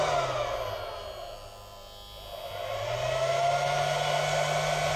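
Electric whir from an MPPT solar charge controller while solar charging current flows in, about 14 amps. The tone is steady, then sags in pitch and level about a second in and rises back by about three seconds.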